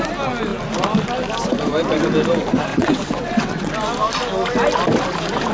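Voices talking among wooden market boats packed together on the lake, with scattered knocks of wood from the boats and paddles, the loudest a sharp knock about four and a half seconds in.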